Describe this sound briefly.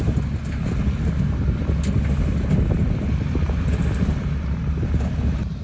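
Loaded dump truck's diesel engine running as it drives on a dirt road: a steady, rough low rumble.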